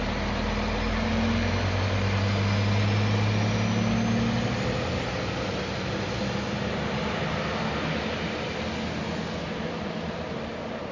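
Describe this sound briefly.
Arriva LINT 41 diesel railcar idling steadily at the platform.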